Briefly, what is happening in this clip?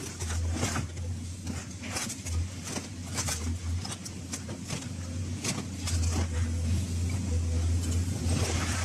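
Excavator engine running steadily under hydraulic load while its car-dismantling shear tears into a scrapped car body, with frequent metal clanks and crunches. There are several stretches of high-pitched scraping and tearing of sheet metal.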